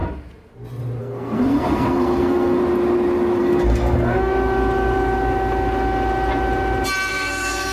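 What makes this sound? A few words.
jointer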